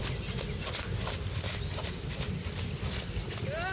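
A horse trotting on a sand arena: soft, irregular hoof strikes over a low steady rumble. Near the end a high call rises and falls.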